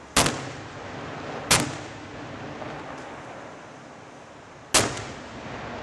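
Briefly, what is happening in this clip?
Daytime festival fireworks going off overhead.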